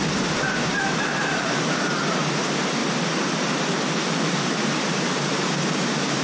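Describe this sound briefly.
Steady outdoor hiss.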